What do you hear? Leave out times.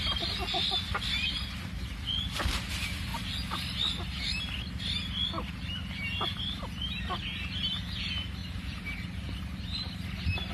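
A flock of chickens clucking and calling softly while feeding, many short calls overlapping throughout.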